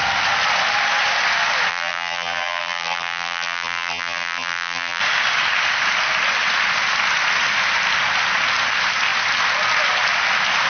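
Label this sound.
audience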